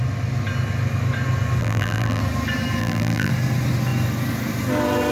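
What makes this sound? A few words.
train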